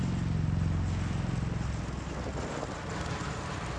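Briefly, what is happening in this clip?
V-22 Osprey tiltrotor flying overhead in helicopter mode, its proprotors making a loud, deep rotor drone.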